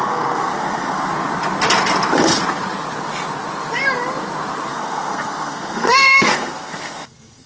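Cat meowing: a couple of faint short meows, then one louder meow near the end. There is a knock about two and a half seconds in.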